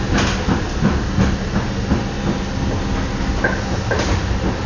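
Metre-gauge tram running along the track with a steady low rumble, the wheels clicking over rail joints every half second or so. Two short high squeals, typical of wheel flanges, come about three and a half seconds in.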